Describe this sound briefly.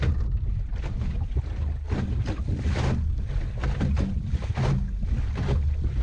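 Heavy wind noise on the microphone aboard a small Optimist sailing dinghy under way.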